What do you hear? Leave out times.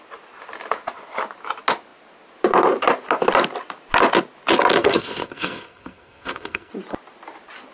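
Clear plastic organizer bins being handled and set down on a dresser top, with small items put into them.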